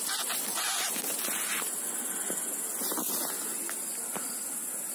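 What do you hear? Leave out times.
Steady high-pitched chirring of night insects such as crickets or bush-crickets, with several brief rustles of grass and vegetation.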